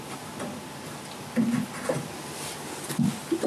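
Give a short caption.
Short clicks and knocks from handling a wooden-and-metal bowstring jig while tightening it.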